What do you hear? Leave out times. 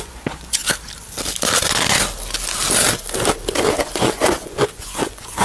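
Packed crushed ice being bitten and chewed with hard, rapid crunches. There are three louder stretches of crunching.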